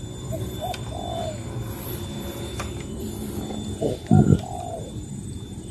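A dove cooing: short rising-and-falling coos in a couple of small groups. A brief low thump about four seconds in is the loudest sound.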